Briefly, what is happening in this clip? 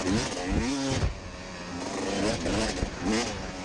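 1992 Kawasaki KX250 two-stroke dirt bike engine being ridden hard. It revs up and falls back over and over as it climbs through the gears, shifts and comes off the throttle, with wind noise rushing over the microphone.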